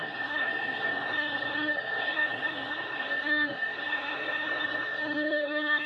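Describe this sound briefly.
Three-head CNC router engraving a wooden door panel: the spindle runs with a steady high whine over the noise of the bit cutting the wood.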